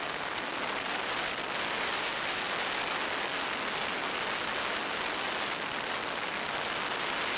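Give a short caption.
Skydiving freefall.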